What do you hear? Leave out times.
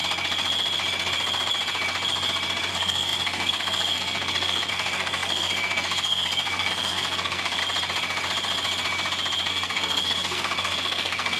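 Truck-mounted water well drilling rig drilling, a steady, rapid jackhammer-like rattle with a constant high whine over it and no let-up.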